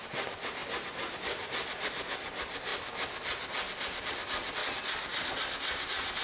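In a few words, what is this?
paintbrush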